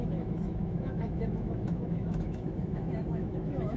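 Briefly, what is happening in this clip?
Steady drone inside the cabin of an Airbus A320 taxiing after landing.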